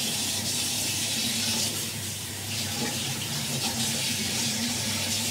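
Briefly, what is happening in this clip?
A steady high-pitched hiss with a faint low hum underneath.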